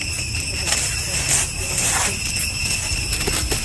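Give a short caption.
A steady, high-pitched ringing drone made of several constant tones, with a few soft, brief rustles and scuffs over it.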